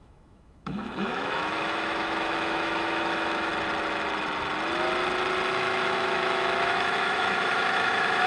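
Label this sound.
electric motor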